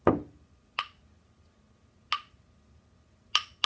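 Wooden rhythm sticks tapped in the pattern of a stick-passing game: a heavier knock on the floor, then single sharp clicks a second or more apart, and two quick clicks near the end.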